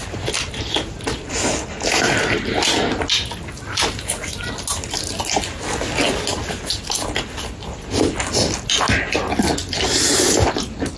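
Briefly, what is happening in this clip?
Close-up eating sounds: food being chewed and crunched, with many irregular bites and wet mouth clicks.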